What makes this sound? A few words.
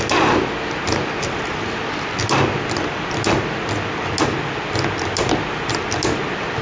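drill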